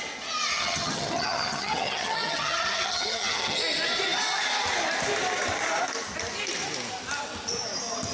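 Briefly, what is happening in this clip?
A basketball being dribbled and bouncing on an indoor gym floor, with repeated sharp bounces, over continuous spectators' voices and shouts in a large gym hall.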